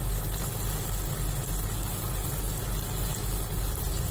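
Thick okra masala gravy simmering in a non-stick pan, bubbling and sizzling faintly with scattered small pops, over a low steady hum.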